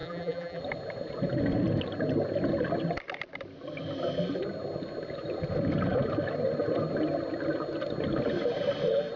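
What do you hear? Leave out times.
Muffled underwater gurgling and bubbling.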